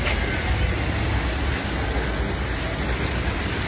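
Steady low rumble of city street traffic.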